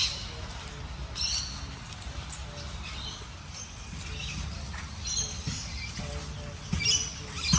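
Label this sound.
bird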